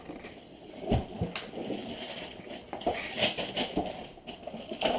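Irregular knocks and rustling of Christmas presents being handled and unwrapped, the rustling growing stronger in the second half.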